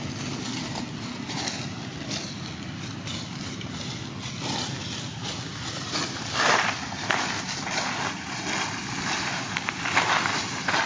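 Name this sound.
rustling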